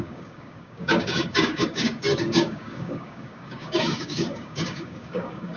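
Short scraping strokes of a hand gouge cutting into a carved printing block, coming in quick runs with brief pauses between.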